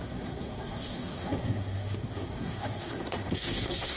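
Small fishing boat at sea with a low steady hum. About three seconds in there is a sharp click, then a loud burst of rushing noise for about a second near the end.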